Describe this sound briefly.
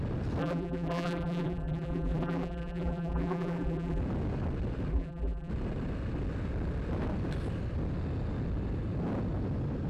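Motorcycle on the move: loud, steady wind rush on the microphone over the engine running.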